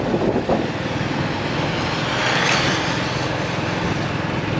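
Steady running noise of a moving vehicle: a low engine hum with road noise.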